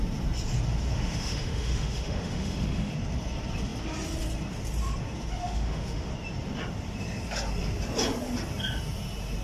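Container wagons of a freight train rolling past close by: a steady low rumble of steel wheels on the rails, with several sharp knocks from the wheels and wagons.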